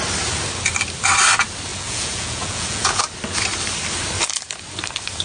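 Steady low background hum with brief handling noises: a short rustle about one and a half seconds in and a few light clicks later on, as small plastic model parts are handled in the fingers.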